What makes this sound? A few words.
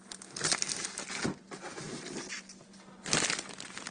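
plastic wrap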